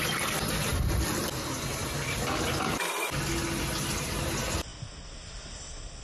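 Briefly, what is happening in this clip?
Kitchen tap running a steady stream of water into a stainless steel sink.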